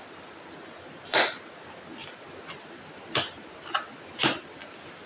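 Tarot cards being laid down one by one on a cloth-covered table: three sharp taps, the loudest about a second in, with a few fainter card sounds between them.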